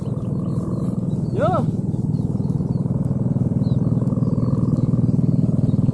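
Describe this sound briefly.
Sendaren, the bow-shaped hummer strung across a large kite, droning low and steady in the wind as the kite climbs.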